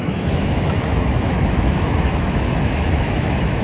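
Shinkansen bullet train passing at high speed: a sudden loud rush of air and rolling noise that swells over about half a second and then holds steady.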